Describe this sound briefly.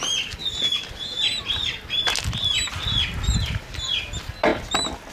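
Chickens clucking.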